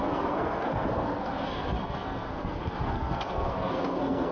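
Wind buffeting the microphone of a camera moving at riding speed on a bike, a steady rushing noise with low rumble.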